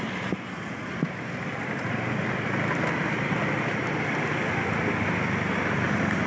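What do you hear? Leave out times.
Steady running noise of a moped being ridden: the small engine and wind rushing over the microphone.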